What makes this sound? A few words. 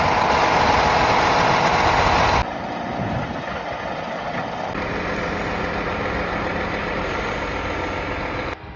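truck engine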